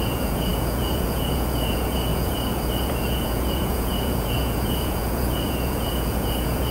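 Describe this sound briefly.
Night insects in the forest.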